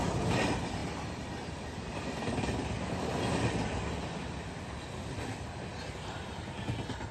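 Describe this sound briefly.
Passenger train running on the rails, heard from an open coach doorway: wheels clattering over the track with the rush of air past the door.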